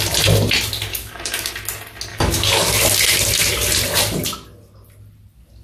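Water running from a chrome bath mixer tap onto a hand, choppy and fluttery with air in the pipes. About four and a half seconds in, the tap is shut off and the flow stops cleanly: the cleaned cartridge no longer lets it run on.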